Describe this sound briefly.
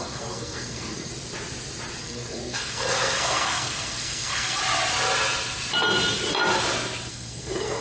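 Roll-In TF1420 pneumatic-feed vertical bandsaw.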